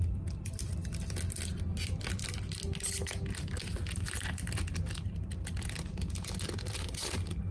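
Foil wrapper of a trading-card booster pack being torn open and crinkled by hand, a run of short crackles with a louder crackle about seven seconds in, as the cards are slid out.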